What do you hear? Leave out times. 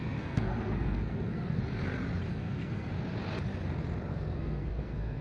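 Street background noise: vehicle engines running and passing, with wind buffeting the microphone.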